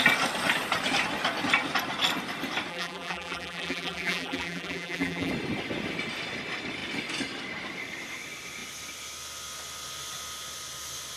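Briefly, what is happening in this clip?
Soviet L-class steam locomotive L-3051.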